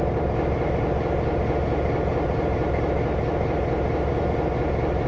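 Diesel locomotive engine idling steadily with an even, low throb.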